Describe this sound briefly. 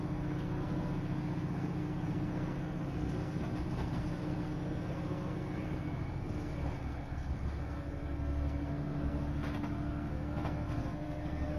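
Ride noise inside a diesel railcar under way: a steady engine and drivetrain drone that rises slowly in pitch as the train picks up speed, with thin rising whines above it and scattered clicks of the wheels over rail joints.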